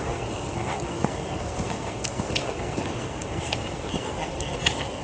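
Hoofbeats of a horse cantering on a sand arena, soft and muffled by the footing, over steady outdoor background noise.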